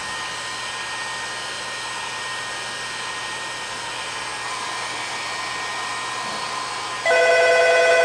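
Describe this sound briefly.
A few light clicks and knocks.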